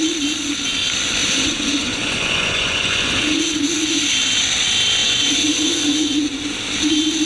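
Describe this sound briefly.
Motorcycle engine running at road speed under heavy wind rush on the microphone. The engine note swells and eases several times as the throttle opens and closes.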